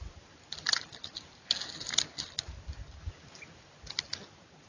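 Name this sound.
dry leaves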